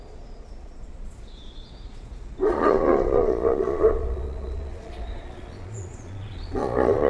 Hayange, France - Old dog and the old mine
Near to the Gargan mine in Hayange, an old but still nasty dog is barking. Lorraine area is so welcoming everytime we go here ! At the end of the recording, a goshawk is hunting crows.